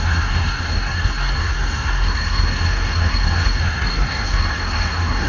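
Radio-controlled Hitachi tracked excavator working its arm and bucket, giving a steady low hum with a faint high-pitched whine above it.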